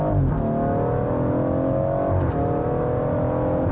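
BMW M140i's turbocharged 3.0-litre straight-six, breathing through an Akrapovic Evolution Line exhaust with no particulate filter, accelerating hard through the gears. Its pitch climbs, drops at an upshift about half a second in, climbs again, drops at another shift about two and a half seconds in, then falls near the end.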